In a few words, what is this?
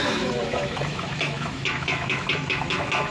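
extruder machine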